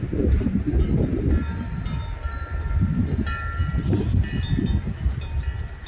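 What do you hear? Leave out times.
Wind buffeting the microphone as uneven low rumbling gusts.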